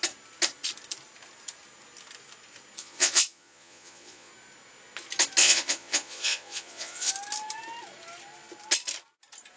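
Scattered metallic clicks, clanks and rattles as a Nissan Y60 Patrol's body is lifted off its chassis on a two-post hoist, with a short wavering squeak about six and a half seconds in.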